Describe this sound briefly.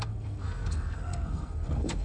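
Cabin sound of a 2008 Chrysler Town & Country minivan driving slowly.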